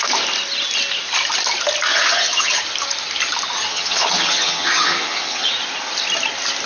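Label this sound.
water splashing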